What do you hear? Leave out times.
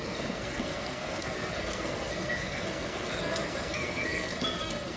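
Tubular wind chime ringing irregularly, short scattered notes, over a steady rushing noise of strong storm wind.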